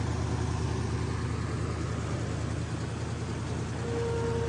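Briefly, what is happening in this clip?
Hino F21C V8 diesel engine of a mud tractor running steadily.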